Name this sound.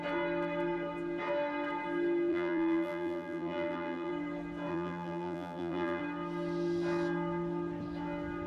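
church bell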